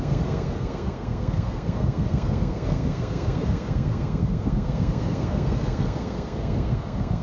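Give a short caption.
Wind buffeting the microphone in a heavy, fluttering rumble over the steady wash of surf on the shore.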